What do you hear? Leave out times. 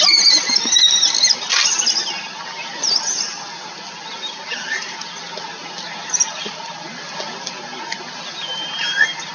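African wild dogs twittering.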